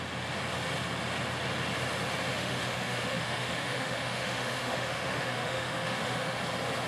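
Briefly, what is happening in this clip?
Tractor engines running under load while tractor-mounted corn pickers harvest standing dry corn: a steady mechanical din of engine and picker.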